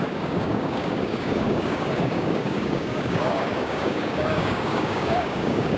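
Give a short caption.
Wind buffeting the microphone over a choppy sea, with small waves washing steadily.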